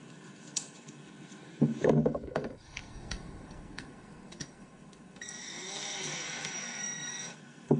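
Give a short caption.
Light clicks of parts and screws being handled.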